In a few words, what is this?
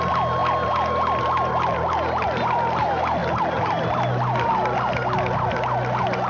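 siren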